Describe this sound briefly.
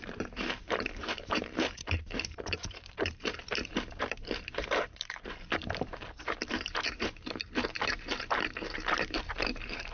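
Close-miked crunchy chewing, one crunch after another in an uneven stream, with short breaks a couple of times.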